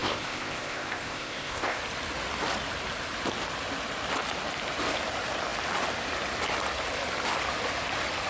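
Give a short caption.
A shallow creek running over rocks.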